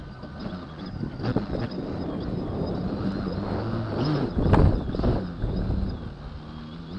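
Extra 300LX model aircraft's motor idling steadily with its propeller turning, over wind noise on the microphone, with a gust about four seconds in. The pitch steps up slightly near the end. The pilot says the throttle curve is set a bit wrong.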